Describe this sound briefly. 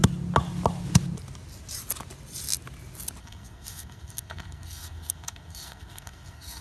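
Wooden pestle pounding in a wooden mortar.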